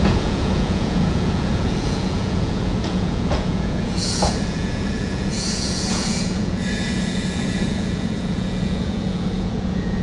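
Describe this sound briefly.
An EF64 electric locomotive hauling a Mani 50 van passes through a station, a steady low hum under a running rumble of wheels on rails.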